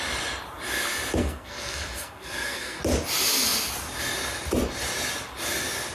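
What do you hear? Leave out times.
A man's forceful breaths under exertion during leg raises.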